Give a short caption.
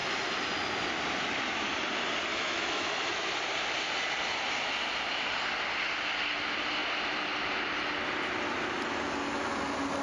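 Boeing 747-400ER landing: loud, steady noise from its four jet engines, with a high whine that falls slowly in pitch as it comes over on final and touches down. Later in the rollout a lower engine hum comes in and grows.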